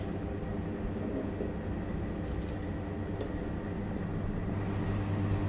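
Electric ice cream batch freezer running, a steady motor and compressor hum with its dasher churning the ice cream mix. The sound breaks off for a moment near the end.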